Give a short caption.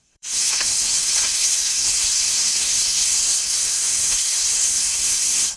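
Aluminium pressure cooker venting steam through its lid's weight valve.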